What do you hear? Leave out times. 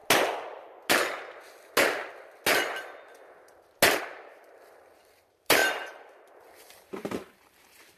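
Gunshots fired one at a time.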